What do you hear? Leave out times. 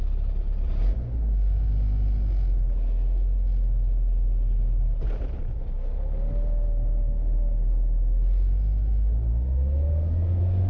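Honda K-series engine in a swapped Civic EF sedan, heard from inside the cabin while driving: a steady low rumble.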